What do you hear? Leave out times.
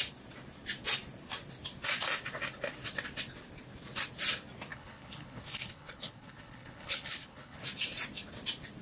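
Close-up eating sounds of shellfish eaten by hand: irregular sharp clicks and crackles of shell being picked and peeled, with mouth smacking and chewing.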